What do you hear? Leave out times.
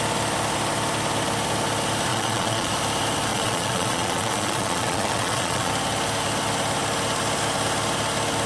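2015 GMC Sierra's 5.3-litre direct-injection V8 held at a steady fast idle while it runs on injector-cleaner solution fed from a flush rig.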